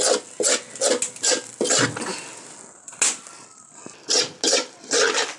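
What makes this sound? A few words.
spoon in wok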